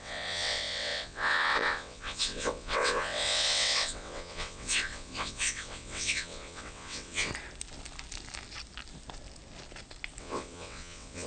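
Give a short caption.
Close-miked chewing of cheesy masala pav, soft stuffed bread rolls, with many wet mouth clicks and smacks.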